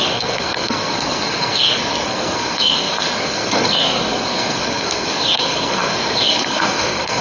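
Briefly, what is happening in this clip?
A young quarter horse being ridden on soft arena dirt.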